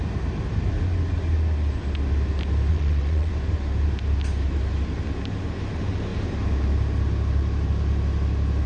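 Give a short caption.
Road vehicle running: a steady low rumble.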